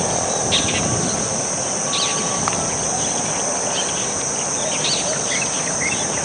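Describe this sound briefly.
Steady high-pitched drone of insects, with many short chirps scattered over it throughout.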